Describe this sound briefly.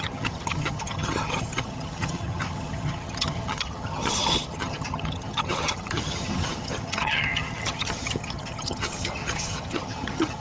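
Several people eating spicy braised seafood.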